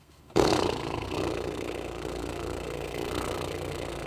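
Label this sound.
human voice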